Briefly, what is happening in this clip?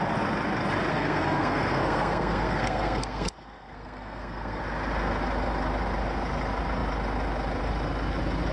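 Steady vehicle rumble mixed with wind noise.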